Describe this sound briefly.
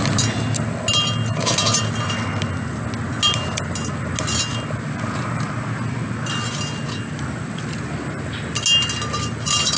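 Dry twigs crackling and popping as a fire catches in a homemade steel rocket stove.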